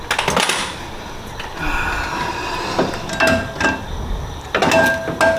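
Metal clanks and knocks, several with a short ringing tone, as a front strut assembly with its coil spring is worked out of a car's wheel well past the brake parts. The clanks come about half a second in, around three and a half seconds, and in a quick cluster near five seconds.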